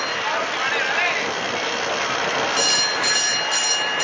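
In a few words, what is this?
bell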